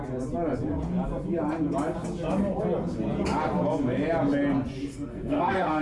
Rüttenscheid, Essen, Deutschland - die eule
die eule, klarastr. 68, 45130 essen